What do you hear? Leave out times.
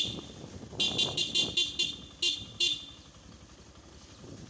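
A horn sounded in five quick bursts of rapid high-pitched pulses.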